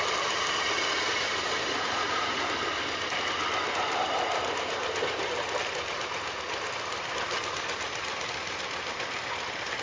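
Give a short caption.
Rail speeders, small motorised rail cars, running along the track one after another, their small engines going steadily.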